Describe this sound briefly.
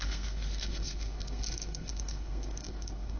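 Paper handling: soft, scattered rustles and crinkles as fingers press and smooth a thin translucent sheet and cardstock together over fresh glue, over a steady low hum.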